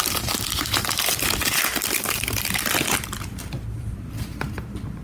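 A trading-card pack wrapper being crinkled and torn open by hand: dense crackling for about three seconds, then it stops.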